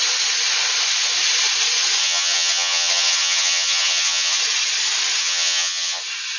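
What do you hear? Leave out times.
Plasma cutter hissing steadily as it cuts through rusty sheet steel.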